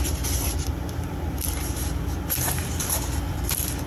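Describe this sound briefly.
Hands handling stiff cardstock and chipboard craft pieces: faint paper rustling with a few light taps, over a low steady hum.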